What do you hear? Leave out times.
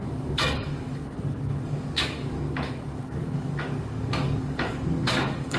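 A hand-pumped trigger spray bottle spritzing onto a glass door: about a dozen short, faint squirts at uneven spacing.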